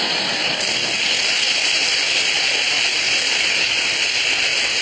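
Studio audience applauding, a steady clatter of many hands with no break.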